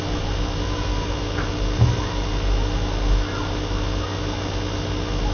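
Steady low electrical hum with a faint hiss, the background noise of the narrator's microphone between spoken steps.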